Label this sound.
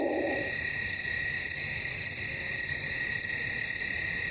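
cricket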